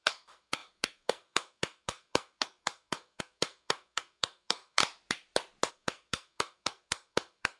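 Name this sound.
hand clapping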